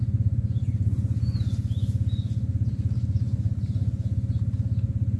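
Outdoor field ambience: a steady low rumble, with a few faint bird chirps about two seconds in.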